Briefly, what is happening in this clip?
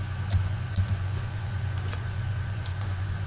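A few separate keystrokes on a computer keyboard as digits are typed into a spreadsheet cell.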